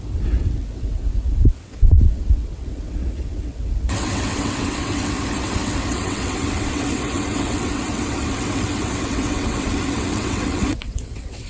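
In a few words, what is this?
wind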